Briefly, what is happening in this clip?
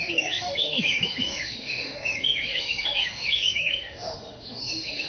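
Several caged red-whiskered bulbuls singing at once, a dense, unbroken run of chirping phrases, over a low murmur of voices.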